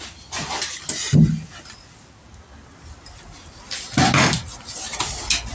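Knocks and clatter of objects being handled, with a sharp thud a little under one and a half seconds in and a longer, louder knock-and-rattle about four seconds in.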